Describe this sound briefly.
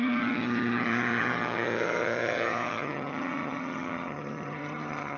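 Radio-controlled Extra NG aerobatic model plane's engine and propeller running in flight.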